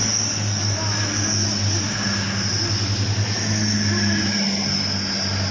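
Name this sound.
train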